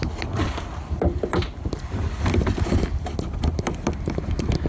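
Scattered small clicks and knocks of plastic wiring connector clips on a fuel pump hanger being handled and worked by fingers to release them.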